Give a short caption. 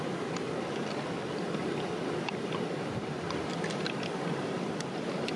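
Steady rushing of stream water flowing over rocks, with scattered short wet clicks and ticks as fingers work through the opened mussel's flesh and shell.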